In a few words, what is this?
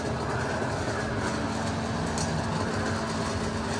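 leaf vacuum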